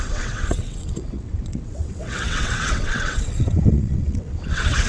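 Penn Spinfisher spinning reel being cranked in spurts, its gears whirring for about a second at a time, three times, as a hooked yellowtail snapper is reeled up. A steady low rumble runs underneath.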